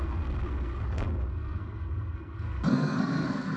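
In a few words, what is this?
small engine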